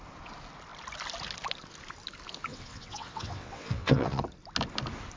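Rustling and small clicks of handling aboard a fishing kayak, with two louder knocks about four and five seconds in.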